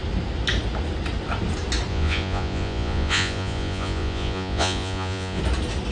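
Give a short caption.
A metal spoon clinking against a metal bowl as food is scooped and eaten: a string of sharp, irregular clicks.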